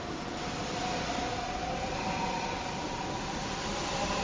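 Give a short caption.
Deutsche Bahn ICE high-speed electric train running past along the platform: a steady rush of wheel and air noise, with a faint whine that slowly rises in pitch.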